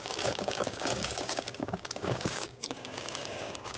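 Clear cellophane card bags crinkling and crackling as handmade greeting cards inside them are lifted and shuffled, a busy irregular rustle.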